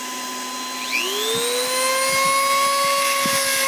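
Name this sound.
rotary tool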